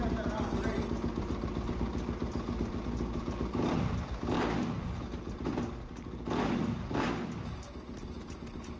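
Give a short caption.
Yamaha YZ250FX's 250 cc four-stroke single-cylinder engine idling just after starting.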